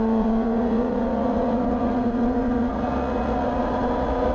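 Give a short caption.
Engine of a rear-engined Simca racing car at full race pace, heard from inside the stripped cockpit.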